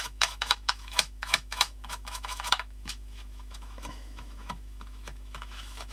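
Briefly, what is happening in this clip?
Cloth scrubbing and rubbing the plastic case of a 1960s HMV Sprite transistor radio, working at scratches and dirt. Quick scratchy ticks come as the cloth and fingers pass over the ribbed front grille, busiest in two spells, with a low steady hum underneath.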